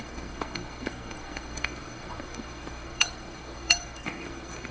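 Chopsticks clinking and scraping against a ceramic rice bowl while eating, with two sharper ringing clinks about three and four seconds in.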